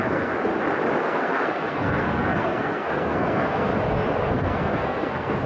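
Steady, distant jet aircraft engine noise, with wind buffeting the microphone.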